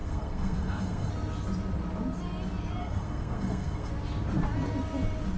Hafenbaude, Berlin Köpenick - pub ambience
Hafenbaude, a little pub at the ferry boat pier, Sunday afternoon ambience
(Sony PCM D50, Primo EM172)
Berlin, Germany, 16 October 2016, 14:20